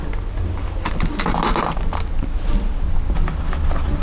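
A few soft clicks and taps of small makeup items being handled, with a brief cluster of them about one and a half seconds in, over a steady low hum and hiss.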